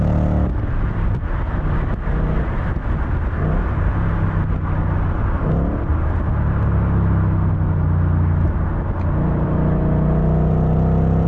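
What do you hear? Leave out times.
Supercharged 5.0-litre V8 exhaust heard right at the tailpipes while driving, revving up and falling back several times as the throttle comes on and off.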